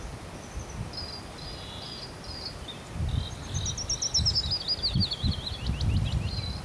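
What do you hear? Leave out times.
A small songbird singing high, thin phrases.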